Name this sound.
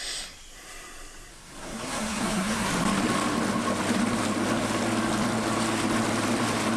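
boat motor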